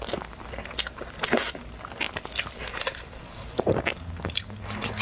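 Close-miked chewing of soft food, with irregular wet mouth clicks and smacks.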